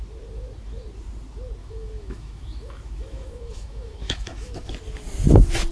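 A pigeon cooing in repeated phrases of short, low notes. Near the end there is a single loud thump.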